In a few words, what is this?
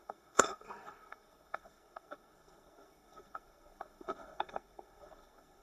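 slip pad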